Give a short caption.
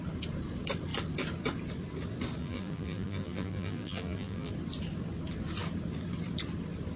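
A person chewing fried duck and rice eaten by hand.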